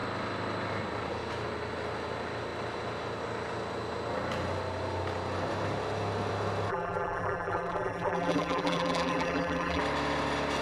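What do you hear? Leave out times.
Three-phase AC electric motor on a variable-frequency drive spinning the converted car's drivetrain forward with the wheels off the ground.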